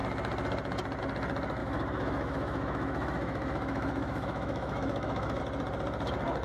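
Diesel engine of an old yellow crawler tractor running steadily, heard close to the hood and exhaust stack.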